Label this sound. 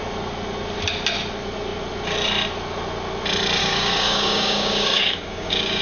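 wood lathe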